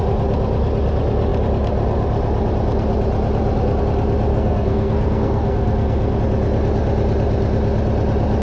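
The engine of a Craftsman riding lawn tractor running steadily, loud and close, with an even, fast beat and no change in speed.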